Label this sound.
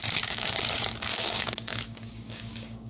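foil wrapper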